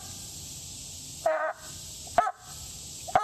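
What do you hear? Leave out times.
Homemade plastic-cup duck noisemaker: wet fingers sliding down a cotton string threaded through the cup's bottom make the cup squawk like a quacking duck.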